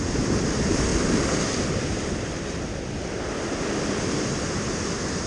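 Sea surf breaking and washing over shoreline rocks, swelling louder in the first couple of seconds and then easing, with wind buffeting the microphone.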